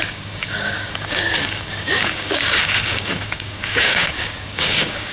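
Laboured gasping breaths and short strained moans from a person lying wounded, coming in separate bursts several times, over a low steady hum.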